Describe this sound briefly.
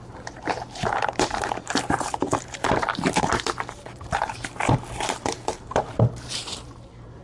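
Hands opening a sealed 2017 Topps Allen & Ginter hobby box of baseball cards: crinkling of the plastic wrap, with sharp snaps and taps from the cardboard box.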